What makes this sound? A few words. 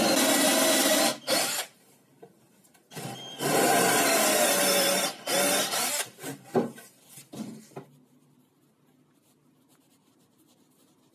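cordless drill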